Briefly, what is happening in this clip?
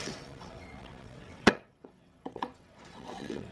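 Wooden parts of a bandsaw box (the outer shell, its nested inner boxes and its lid) being handled, lifted apart and set back down on a plywood table.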